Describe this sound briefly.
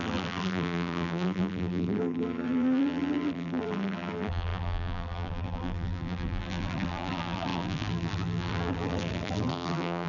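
Rally car engines at full throttle, revving up and dropping again and again through gear changes and lifts as the cars pass.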